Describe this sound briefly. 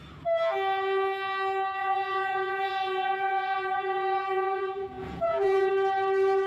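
Air horn of PNR diesel locomotive 918 sounding two long blasts.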